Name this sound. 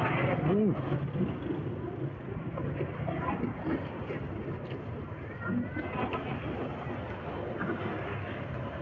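traffic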